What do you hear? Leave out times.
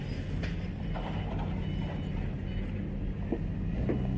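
A large forklift's engine running steadily as it drives.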